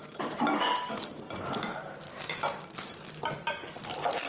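Serving spoon scraping and tapping in a rice cooker's inner pot as yellow rice is scooped into a bowl, with ceramic bowls and plates clinking. There are several short, irregular knocks and clinks, a few of them ringing briefly.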